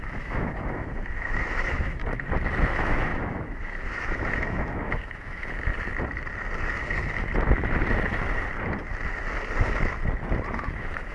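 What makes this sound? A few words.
skis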